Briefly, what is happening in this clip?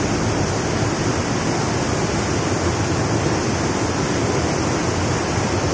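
Fast, muddy white water rushing and churning out from under a concrete bridge in a steady, unbroken wash of noise.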